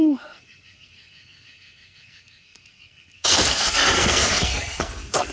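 A set of linked consumer firework tubes igniting: after a quiet stretch, a loud hissing rush of sparks starts suddenly about three and a half seconds in and keeps going, with a couple of sharp cracks near the end.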